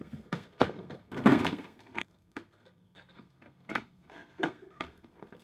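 Hard plastic toy building-set parts being taken out of a cardboard box and knocked together: a string of sharp clicks and knocks, with a longer scraping rustle about one and a half seconds in.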